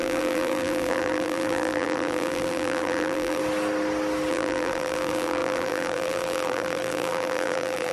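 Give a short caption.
Kärcher WD3 wet and dry vacuum cleaner running steadily, a loud rush of suction under a constant motor whine, with a lower tone that comes and goes as the air flow through the hose and nozzle changes.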